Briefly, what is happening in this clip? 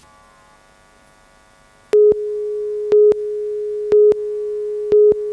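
Broadcast videotape countdown leader.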